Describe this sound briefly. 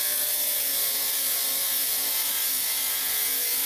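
Electric dog grooming clippers fitted with a #3 3/4 blade, running steadily with a constant buzz as they are pushed through the dog's fur.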